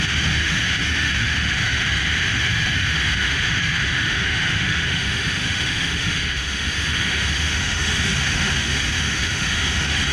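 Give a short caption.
Motorcycle ride heard from a handlebar-mounted camera: wind buffeting the microphone in a steady loud hiss over the bike's low engine rumble.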